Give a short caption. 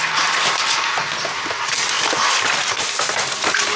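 Rat terrier puppies scrambling at play, their claws clicking and scrabbling on a hardwood floor in quick irregular taps, with a few louder knocks.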